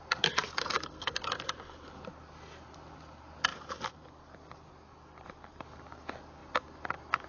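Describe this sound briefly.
Small plastic toys handled: scattered short clicks and taps of plastic pieces.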